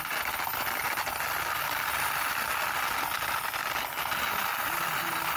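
Plastic toy police motorcycle pushed by hand along a stone ledge, its wheels and internal gears whirring with a steady fast clicking rattle.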